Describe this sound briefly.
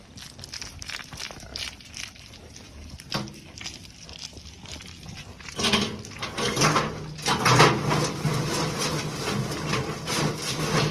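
Footsteps crunching in snow among livestock pens.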